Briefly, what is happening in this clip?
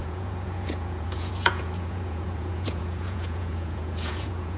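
Thick cloud slime being squeezed and stretched by hand, giving a handful of faint crackles and sticky clicks spaced irregularly over a steady low hum.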